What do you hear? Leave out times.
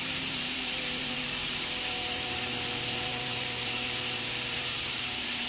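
Belt-driven hammer-mill pulverizer running steadily: a loud, even hiss with a few faint hums underneath.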